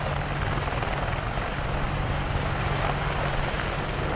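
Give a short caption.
AH-64 Apache attack helicopter running its rotors and twin turboshaft engines as it lifts off and hovers low, a loud steady rotor and turbine noise.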